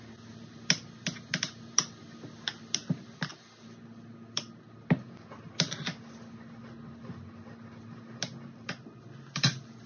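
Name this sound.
spoon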